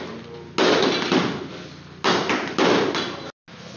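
Boxing gloves punching a heavy bag: about four sharp blows in two quick pairs, each ringing out briefly in the room.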